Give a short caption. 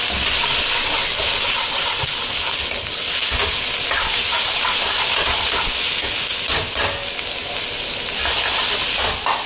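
Onion and capsicum sizzling as they are stir-fried in a wok, with a metal spatula repeatedly scraping and clicking against the pan as the vegetables are tossed.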